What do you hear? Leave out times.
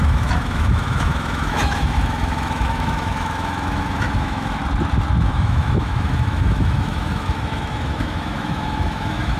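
The small engine of a Mitsubishi MyBoy MMR60 tiller is running.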